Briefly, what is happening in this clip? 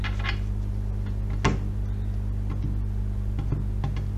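Tarot cards being shuffled by hand: irregular clicks and taps of the cards, over a steady low hum.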